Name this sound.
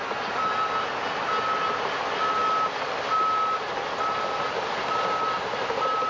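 backup alarm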